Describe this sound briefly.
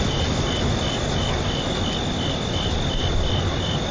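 Crickets chirping in a night chorus: one unbroken high trill and, just below it, a regular pulsed chirp, over a soft low rumble.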